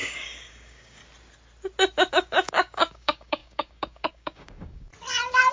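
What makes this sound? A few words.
cat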